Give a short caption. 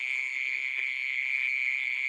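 A small animal's continuous high-pitched trilling call, held at one steady pitch without a break and growing slowly louder.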